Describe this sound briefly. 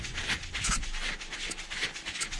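Hand screwdriver turning a screw into an e-scooter's metal rear mounting plate: irregular small clicks, scrapes and rattles.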